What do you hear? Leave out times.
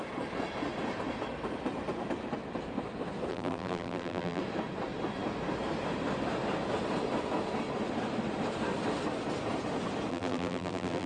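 Freight cars rolling past: steel wheels clattering on the rails over a steady rumble, with no letup.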